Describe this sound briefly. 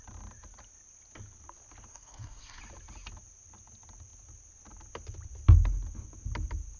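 Hull and handling noise of a Sun Dolphin Kingsport 12 plastic kayak as an angler moves and fishes from it: low knocks and rumbles carried through the boat.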